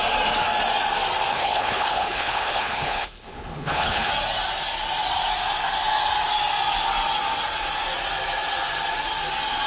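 Carpet-cleaning extraction wand spraying and vacuuming as it is drawn across the carpet, a loud, steady hiss. The hiss cuts out briefly twice, about three seconds in and again near the end.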